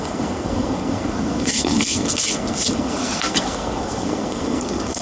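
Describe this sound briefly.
Handling of a knife and a leather tool roll.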